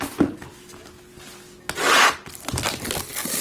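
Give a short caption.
Trading cards and card packaging being handled.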